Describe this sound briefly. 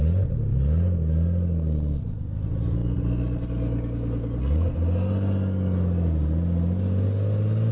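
Nissan Skyline R33 GTS-T's turbocharged RB25 straight-six, breathing through a custom turbo-back exhaust with an HKS Titan muffler. It idles steadily.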